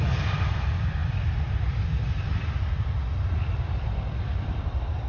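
Boeing 737-700 airliner's CFM56 jet engines as it departs: a loud, steady low rumble with a hiss above it, easing slightly near the end.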